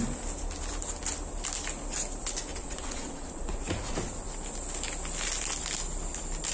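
Crinkling and rustling of a clear plastic packaging sleeve as a folding knife is handled inside it. It comes in scattered short rustles that grow busier near the end.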